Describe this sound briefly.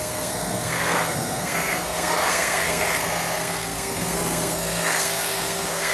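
Pressure washer running with a steady motor-and-pump hum, its water jet spraying and spattering against a motorcycle's drive chain, sprockets and swingarm as it rinses off the cleaning product and grime.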